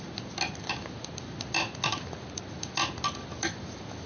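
Knitting needles clicking against each other in an irregular series of light taps as eight garter stitches are knitted.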